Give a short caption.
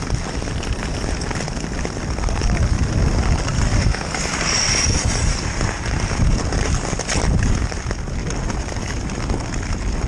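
Long-bladed Nordic touring skates gliding and scraping over clear black lake ice, a steady crackling hiss of blades on ice with wind buffeting the microphone.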